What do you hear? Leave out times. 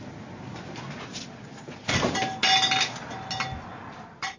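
A crash tailing off as a man tumbles to the floor among stacked cardboard helmet boxes.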